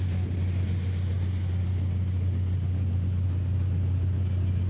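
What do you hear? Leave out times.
A ferry's engines running under way, a steady, loud low drone with an even rushing hiss over it.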